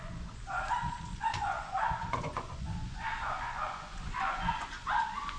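A dog barking over and over, short barks coming every half second or so, often in pairs.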